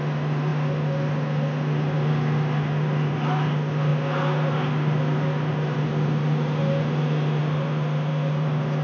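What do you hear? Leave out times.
Vehicle cruising at steady highway speed, heard from inside the cab: a constant low engine hum at one unchanging pitch over a steady hiss of road and tyre noise.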